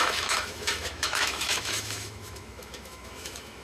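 A few brief crinkles and rustles in the first couple of seconds as the backing sheet is peeled off a rub-on decor transfer.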